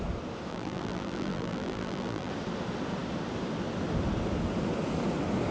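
Small mountain stream's water rushing over rocks, a steady even hiss.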